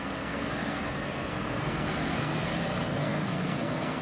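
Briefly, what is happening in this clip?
A Mercedes-Benz OH1626 tour bus's diesel engine pulls up a bend, mixed with the running of lighter road traffic including motorbikes.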